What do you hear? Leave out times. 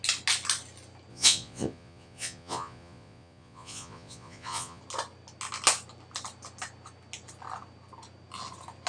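Close-up handling noise of a rubber balloon being stretched over the rim of a cut-down plastic cup: irregular clicks, crackles and rubbing as the fingers work the balloon taut.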